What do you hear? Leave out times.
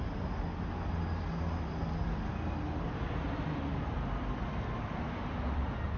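Steady road traffic noise from motor vehicles running and passing on a busy city street, heaviest in a low rumble.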